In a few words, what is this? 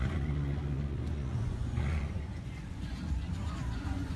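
car engine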